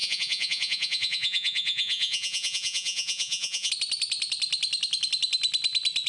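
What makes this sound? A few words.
lovebird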